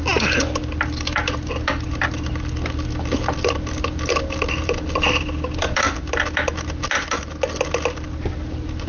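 Irregular light metallic clicks and clinks of a ratchet with an extension turning out the 7 mm fuel rail bolts, over a faint steady hum.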